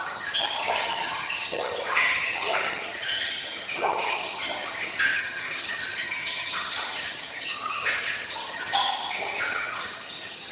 Short soundscape of an underground mine. Rain into the tunnel and reverb.